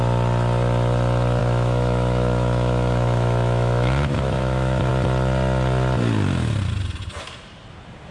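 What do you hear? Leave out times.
A 150cc four-stroke dirt bike engine being run during its final quality check.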